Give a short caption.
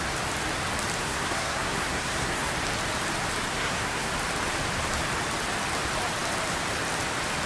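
Steady rain falling, with fine drop ticks throughout.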